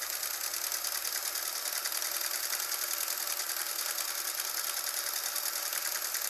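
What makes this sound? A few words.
sewing machine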